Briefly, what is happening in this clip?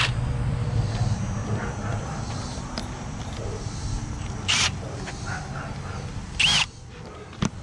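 Cordless drill boring holes in treated lumber boards.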